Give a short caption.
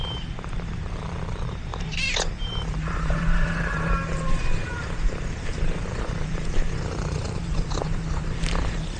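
Domestic cat purring, a steady low rumble.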